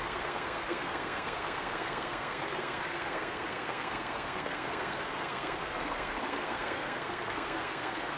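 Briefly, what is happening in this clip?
Shallow rocky mountain stream rushing over stones, a steady loud water noise.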